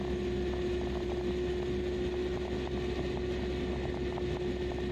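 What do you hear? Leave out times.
Car engine and tyre noise on a wet road, heard from inside the cabin while driving.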